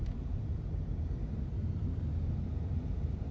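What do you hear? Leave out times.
Steady low rumble of engine and road noise inside a pickup truck's cabin while driving.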